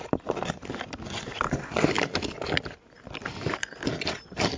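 Utensil stirring freeze-dried beef teriyaki inside its pouch just after boiling water was added: irregular wet squelching and scraping with soft rustles of the bag, easing off briefly about three seconds in.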